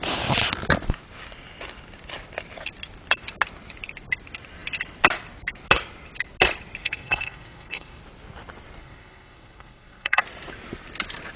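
Broken clay drain-tile shards being handled and laid onto a clay tile pipe in loose soil: a short gritty scrape of dirt and shards, then a string of sharp clay clinks and taps, the loudest four coming close together in the middle.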